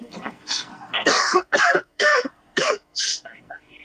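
A person coughing several times in a row, short hacking coughs about half a second apart.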